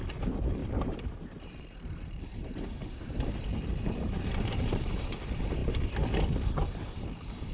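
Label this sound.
mountain bike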